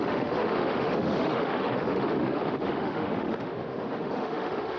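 Jet engines of a Boeing 767-300 on the runway: a steady, deep roar that slowly eases toward the end, mixed with wind on the microphone.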